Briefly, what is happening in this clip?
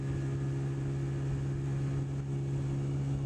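Motorboat engine running steadily at towing speed, pulling a kneeboarder.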